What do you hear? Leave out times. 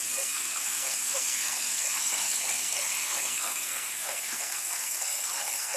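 Brushless motors of a Hubsan H501S X4 quadcopter running in water, the propellers churning it: a steady rushing, splashing noise with a thin high whine.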